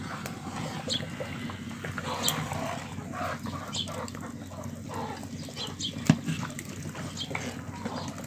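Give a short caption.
Chickens calling.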